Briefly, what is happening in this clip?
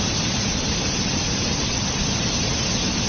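Steady rush of water cascading over rocks in a stream.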